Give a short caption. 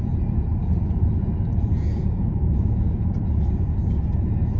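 Steady low rumble of an idling car heard inside its cabin, with a few faint short clicks.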